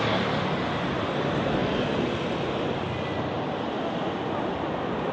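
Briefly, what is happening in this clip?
Town street traffic: cars, a delivery van and a motorbike passing, a steady hum of engines and tyres.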